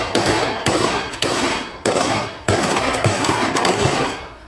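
Mallet blows on the axle shaft in a 2012-and-up half-ton Dodge Ram front axle housing, driving the shaft and its roller bearing down out of the housing. It is a string of sharp strikes about two a second, each ringing briefly, and they stop shortly before the end.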